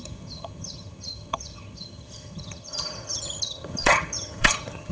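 A small bird chirping over and over, short high notes about three a second, then two sharp knocks about half a second apart near the end.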